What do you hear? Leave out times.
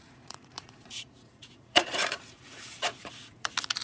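Handling noise of a plastic action figure and its small rubber sticks: scattered light clicks, taps and brief rustles as the sticks are worked into the figure's hands.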